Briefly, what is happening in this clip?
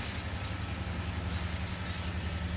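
A GM-engined Romanian class 65 diesel-electric locomotive running as it hauls a passenger train past at close range.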